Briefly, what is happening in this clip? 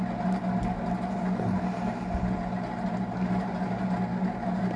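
A steady low hum with a constant tone, with a few faint clicks and taps.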